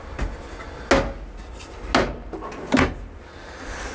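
Kitchen cabinet drawer and two cabinet doors being pushed shut: three sharp knocks, about a second apart.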